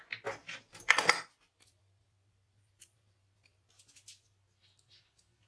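A quick run of sharp clicks and knocks from workpieces being handled on a workbench, loudest about a second in. A few faint taps follow.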